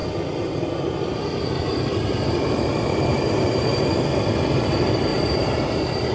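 Gas blowtorch running steadily with a blue flame, preheating the hot-bulb head of a 1938 Lanz Bulldog's single-cylinder hot-bulb engine before starting.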